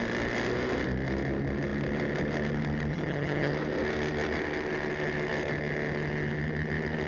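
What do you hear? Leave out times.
Powered paraglider's engine and propeller running steadily in flight.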